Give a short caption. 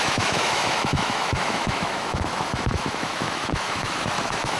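Heavy rain falling on a flooded street.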